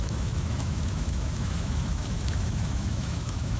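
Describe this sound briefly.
Wood bonfire burning, with scattered crackles and pops over a steady low rumble.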